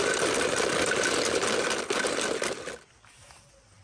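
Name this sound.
motor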